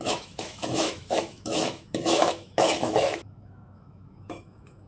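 Metal spoon scraping around a kadai while stirring a thick tamarind-and-oil paste, in quick rasping strokes about two or three a second. The stirring stops about three and a half seconds in.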